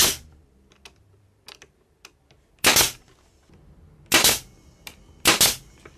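Pneumatic brad nailer firing four times, driving brads through thin wood strips into cabinet dividers. Each shot is a sharp double crack, with small handling clicks between shots.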